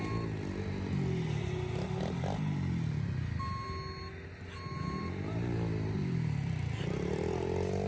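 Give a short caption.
Small dirt bike engine revving up and down again and again as the rider pulls wheelies.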